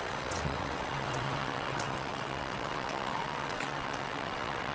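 Steady town street background of distant road traffic, with a low hum for a second or so about a second in and a few faint clicks.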